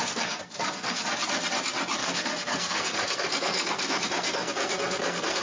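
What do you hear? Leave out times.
Continuous fast scraping and rubbing against the car's sheet-metal body, abrasive work on a rusty area.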